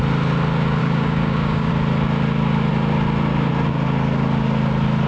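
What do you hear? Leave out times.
Toro riding lawn mower's engine running steadily as the mower drives across the lawn.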